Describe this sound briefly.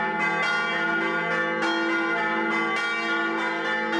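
Festive peal of several church bells in a bell tower. Bells of different pitch are struck in quick succession, and their tones overlap in a continuous ringing.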